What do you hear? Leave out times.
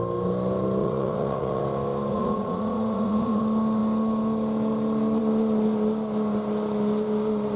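Ford Super Duty pro stock diesel pulling truck running at full throttle while dragging a weight-transfer sled, its engine note loud and steady.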